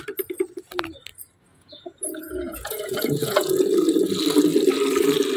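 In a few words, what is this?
water tap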